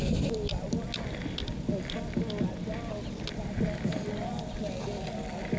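Low background voices talking, with a few sharp clicks in the first second or two.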